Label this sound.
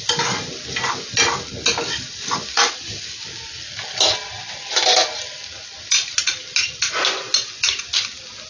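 ladle in kadai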